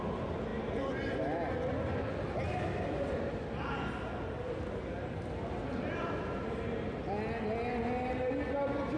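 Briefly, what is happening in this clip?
Shouting voices over the hubbub of a large gym hall.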